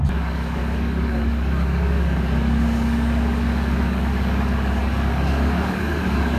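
Porsche 918 Spyder's V8 engine idling steadily with a low, even note.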